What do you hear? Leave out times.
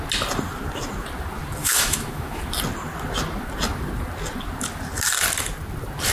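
Close-up biting and chewing of crisp food, crispy-skinned tandoor-roasted chicken and fresh romaine lettuce, with scattered sharp crunches.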